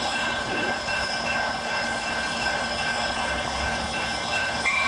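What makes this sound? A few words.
diesel locomotive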